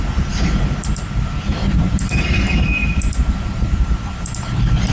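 Computer mouse button clicking: about five pairs of sharp clicks, roughly one pair a second, over a low steady background hum.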